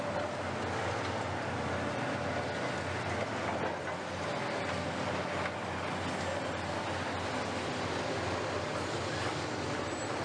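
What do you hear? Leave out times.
Heavy demolition excavators working on a building: diesel engines and hydraulics running under load, with continuous grinding and scraping of broken masonry and metal and some held squealing tones.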